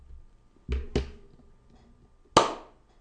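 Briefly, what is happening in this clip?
Four sharp knocks, the third the loudest, each with a short ring.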